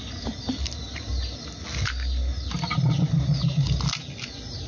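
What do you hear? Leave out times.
Hands breaking pieces of dried fish and dropping them into a plastic bowl.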